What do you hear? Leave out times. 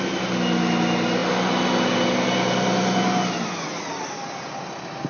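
Road traffic passing.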